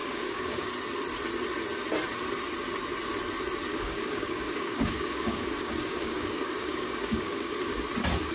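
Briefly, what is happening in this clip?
Cabbage and pork stir-fry steaming and sizzling under a glass lid in a skillet on a gas burner: a steady hiss.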